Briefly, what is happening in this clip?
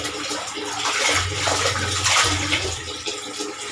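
Water sloshing and splashing in a plastic basin as clothes are hand-washed: swished, squeezed and wrung out, with irregular splashes and drips.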